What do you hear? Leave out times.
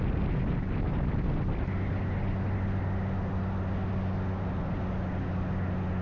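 Motorcycle riding at highway speed: steady wind rush on the handlebar-mounted microphone over the engine's drone.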